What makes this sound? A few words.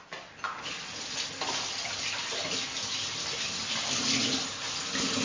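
running water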